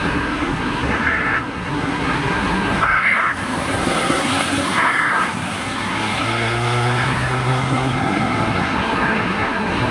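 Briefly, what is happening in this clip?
Road traffic with ambulances on emergency runs passing.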